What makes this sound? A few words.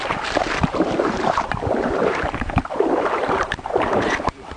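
water splashing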